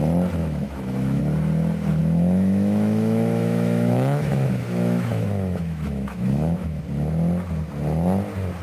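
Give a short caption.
Ford Sierra saloon engine revving up and down over and over as the car slides and spins on snow.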